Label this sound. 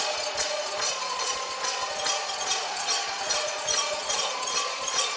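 cowbell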